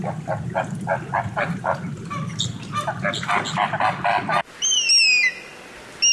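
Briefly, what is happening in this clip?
A run of short animal-sound clips cut together: chirping calls, a stretch of steady hiss, a series of sharp ticks.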